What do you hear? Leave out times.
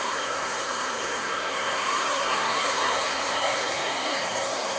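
Handheld electric heat gun blowing steadily on its low fan setting at about 500 degrees, held over fresh epoxy resin to pop surface bubbles.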